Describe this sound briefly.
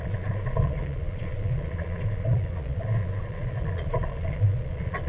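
Fishing boat's engine running steadily as a low rumble with a faint steady hum, and a few light clicks and knocks on deck.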